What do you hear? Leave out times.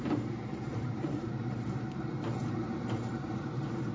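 Grill brush scrubbing the hot grates of a Traeger pellet grill, a few faint scraping strokes over a steady low hum.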